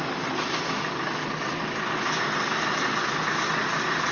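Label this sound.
machine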